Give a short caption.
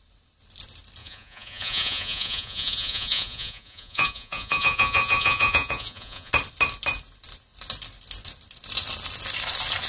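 Hot oil deep-frying a batter-coated cookie in a stainless steel pot, the oil at about 190 °C. Faint for the first part apart from a few clicks and knocks.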